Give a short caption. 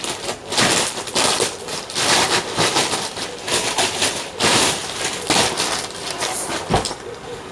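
Plastic delivery packaging crinkling and rustling unevenly as a bag is pulled out of it, with a few louder crackles.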